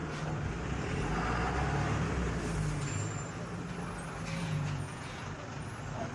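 Diesel engine of a large goods truck running at low speed as it manoeuvres through a tight turn: a steady low engine hum that eases off somewhat after the middle and picks up again near the end.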